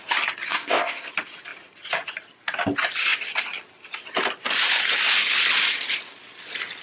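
A thin cardboard gift box being folded and handled, with a string of short crackles and taps. Near the end there is a longer steady rustle of paper being pulled out.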